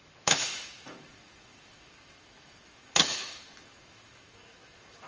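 Suppressed Walther P22 .22 LR pistol fired three times, a few seconds apart. Each sharp crack dies away over about half a second.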